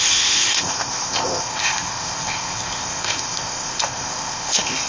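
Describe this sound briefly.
Compressed air hissing steadily through an air chuck into a car tyre's valve stem as the tyre is inflated from a Craftsman compressor's hose.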